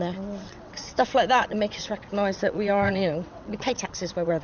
Efford Walk One: About the Showmans Guild - About the Showmans Guild
Plymouth, UK, 14 September 2010, 18:25